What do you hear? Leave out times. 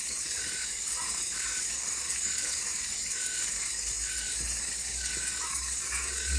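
Night chorus of frogs and treefrogs.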